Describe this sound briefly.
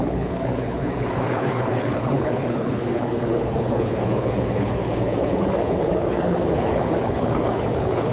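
Engines of wheeled armoured vehicles in a convoy passing on a road, a deep rumble that grows steadily louder.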